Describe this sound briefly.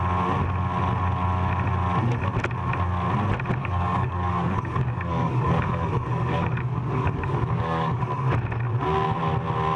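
Racing powerboat's engine running hard at high revs, its pitch wavering up and down as the boat crosses the chop, under a steady rush of wind and water.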